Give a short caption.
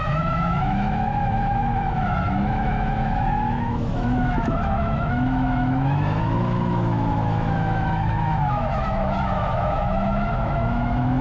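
Toyota JZX100 Mark II's turbocharged straight-six engine under load while drifting, its revs rising and falling.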